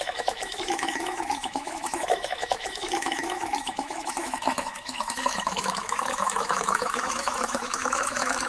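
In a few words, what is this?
pouring water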